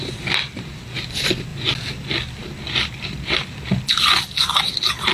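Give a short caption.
Close-up crunching of fine, snowy shaved ice being bitten and chewed.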